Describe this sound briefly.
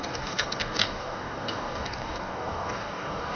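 Kitchen knife slicing eggplant into rounds, each cut ending in a sharp knock on a wooden cutting board; several knocks at irregular intervals.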